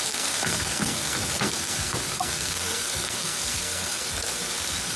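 Spinach sizzling in a hot pan with a little grapeseed oil, a steady hiss, while it is stirred around, with a few sharp clicks in the first few seconds.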